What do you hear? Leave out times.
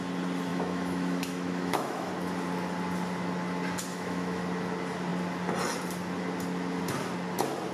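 Meat cleaver chopping frozen fish into chunks.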